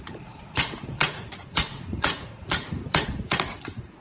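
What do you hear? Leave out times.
Hand hammer striking a steel knife blade, forged from an aircraft bolt, on a small round anvil.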